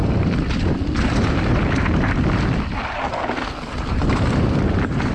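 Mountain bike running fast down a dirt trail strewn with dry leaves: a steady rumble of tyres over the ground and air rushing past, with frequent knocks and rattles from the bike over bumps.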